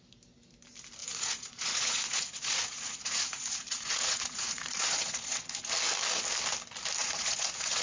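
Plastic packaging bag crinkling continuously as it is handled and opened, starting about half a second in.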